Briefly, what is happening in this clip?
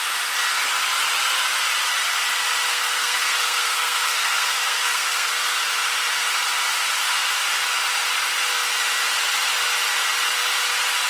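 Corded high-speed rotary tool with an abrasive pad, running with a steady whine as it scrubs the cast-iron deck surface of a Chrysler 440 big-block clean to prepare it for the cylinder heads.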